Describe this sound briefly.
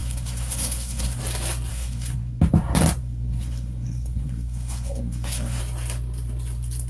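Small pastel-tool sleeves and their packaging being handled and rummaged through.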